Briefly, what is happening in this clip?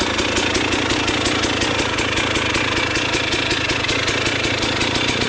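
KTM 300 XC two-stroke dirt bike engine running at low revs.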